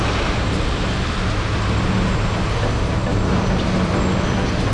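Steady road-traffic rumble with wind noise on the microphone, heard while riding along a city street.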